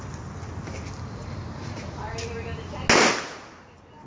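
A single loud firecracker bang about three seconds in, sharp and sudden, with a short ringing decay.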